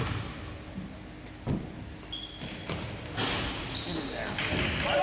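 A basketball bounced several times on a hardwood gym floor, a player's dribbles at the free-throw line, with short high squeaks from sneakers. Voices in the hall grow louder near the end.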